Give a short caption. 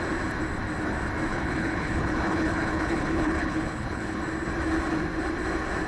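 Motorcycle engine running on the move, with wind rushing over the helmet-mounted microphone.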